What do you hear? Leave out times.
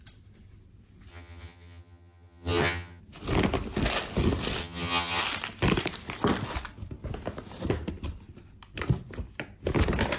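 Crumpled newspaper wrapping crinkling and rustling as it is handled, with several sharp knocks of objects set down on a hard tabletop.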